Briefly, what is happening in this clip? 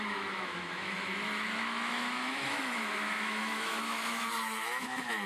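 Small hatchback race car's engine revving hard under acceleration.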